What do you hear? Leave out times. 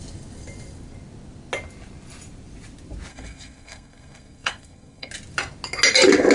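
Scattered clinks and knocks of glass jars, ceramic bowls and tins being picked up and set down on a wooden worktable, about ten separate handlings.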